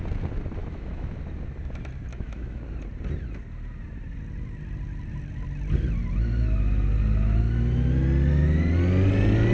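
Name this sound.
motorcycle engine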